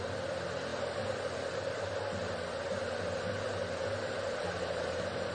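A steady hissing rush with a low hum under it.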